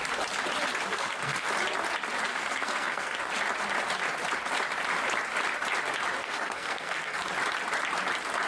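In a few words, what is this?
applause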